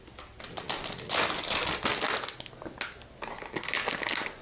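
A small plastic bag crinkling in the hands in irregular bursts as spare carburetor parts are packed into it.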